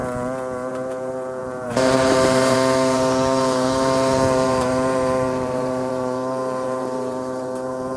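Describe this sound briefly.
Briggs & Stratton 550-series lawn mower engine running steadily at a constant speed while mowing at a distance.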